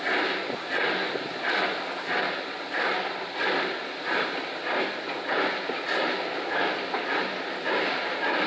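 Steam locomotive under way, its exhaust chuffing in an even rhythm of about three beats every two seconds, heard from an open carriage window behind the engine.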